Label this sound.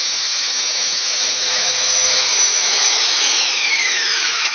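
power saw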